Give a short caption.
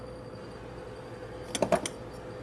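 Handling noise.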